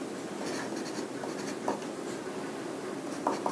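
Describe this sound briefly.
Steady scratching of handwriting on paper.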